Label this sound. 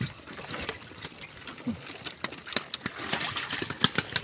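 lobster handling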